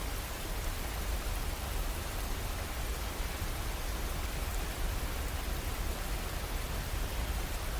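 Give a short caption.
Whitewater of a mountain river rushing over boulders below a waterfall: a steady, unbroken rush of water with a deep rumble underneath.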